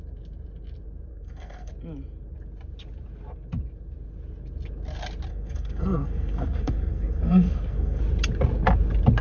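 Low, steady rumble inside a car cabin that grows louder about halfway through, with a few small clicks and knocks and faint murmured reactions from people who have just downed shots.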